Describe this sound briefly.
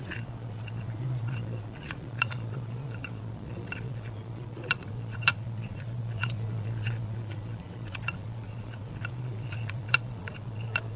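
Small, irregular metal clicks and ticks as the high-speed needle valve of a 1950 Johnson TN-26 outboard carburetor is turned out by hand.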